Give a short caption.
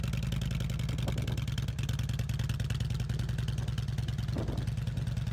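Harley-Davidson Street Glide's Twin Cam 96 V-twin idling steadily.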